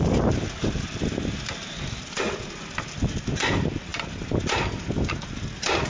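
Hammer blows on a hand impact driver set into a seized winch mounting screw: a run of sharp metal strikes, about two a second, starting a little over a second in. The screw does not free.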